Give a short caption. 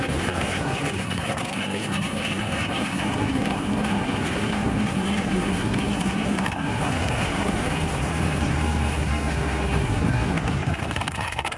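BMW G310R's single-cylinder engine running steadily under way.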